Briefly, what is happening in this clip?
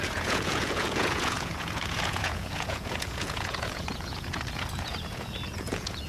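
Crinkling and rustling of a large plastic shopping bag being handled, with crunching steps on a gravel shore.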